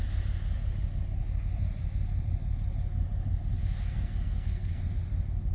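Wind buffeting the microphone in a steady low rumble, over a soft wash of moving water.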